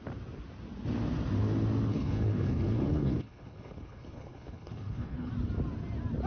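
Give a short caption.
Motor traffic running along a city street, with wind on the microphone.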